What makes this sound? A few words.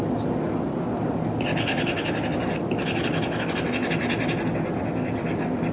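stylus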